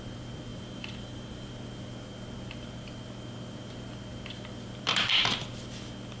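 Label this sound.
paper handling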